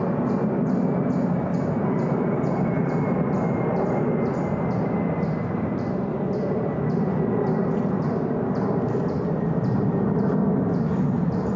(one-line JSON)
{"title": "Cra., Bogotá, Colombia - Sidewalk path in North Bogota", "date": "2021-05-18 05:00:00", "description": "This place is a sidewalk path in a high-income neighborhood, located in the north of Bogotá. This place has a partially crowded environment where you can hear people walking, birds, a dog, children playing in the distance and a plane.\nThis plane is noisy, you can also hear in the distance some vehicles passing. The audio was recorded in the afternoon, specifically at 5 pm. The recorder that we used was a Zoom H6 with a stereo microphone and a xy technique.", "latitude": "4.69", "longitude": "-74.04", "altitude": "2560", "timezone": "America/Bogota"}